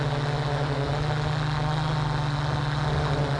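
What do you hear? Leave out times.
A drone's electric motors and propellers whirring steadily, heard close from its onboard camera. The pitch of the whine rises and falls several times as it manoeuvres.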